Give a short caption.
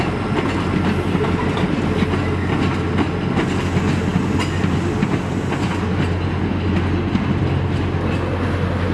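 Electric multiple-unit train running past, its wheels clicking over rail joints and points, with a steady low hum.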